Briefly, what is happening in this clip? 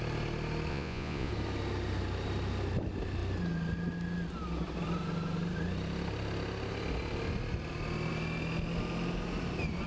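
Suzuki Burgman 650 maxi-scooter's parallel-twin engine running as the scooter pulls away from a standstill and rides at low speed. It is a steady low drone, with a higher note that rises and falls as the throttle opens and closes.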